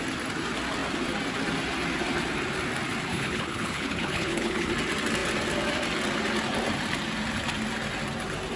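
Model trains running on the layout's track: a steady rumble of small locomotive motors and wheels on the rails.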